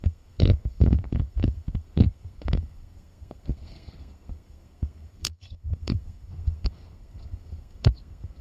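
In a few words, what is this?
footsteps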